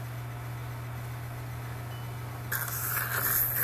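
A steady low hum on the webcam recording. About two and a half seconds in it is joined by a louder rustling scrape as someone leans in close against the microphone.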